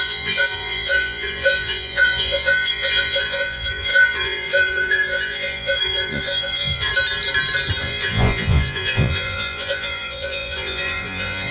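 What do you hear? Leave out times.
Cowbells on a herd of dairy cows clanging and ringing continuously as the cows run out onto pasture, growing fainter as the herd moves off.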